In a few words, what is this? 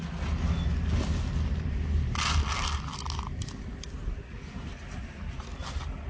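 cat food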